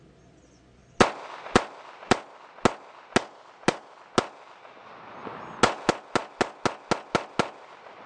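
Gunshots from a 9mm Glock 19 Gen 5 pistol fitted with a GSOD compensator: a steady string of about seven shots roughly half a second apart, a pause of about a second and a half, then a faster string of about seven more. Each shot rings on with an echo.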